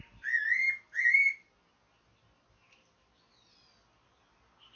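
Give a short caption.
Fairy pitta calling.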